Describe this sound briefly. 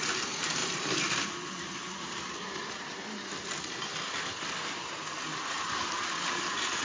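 Battery-powered Plarail toy Shinkansen trains, a 700 series Hikari Rail Star and a 0 series, running on plastic track: a steady clattering rattle of small motors, gears and wheels on the track. It swells and fades several times as the trains pass closer to and farther from the microphone.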